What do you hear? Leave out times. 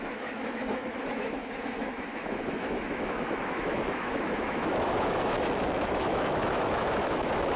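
Tram running at speed along its track.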